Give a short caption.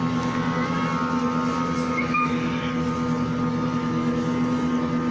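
A steady mechanical hum at an even pitch.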